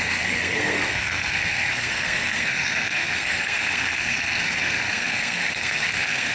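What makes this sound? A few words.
ambience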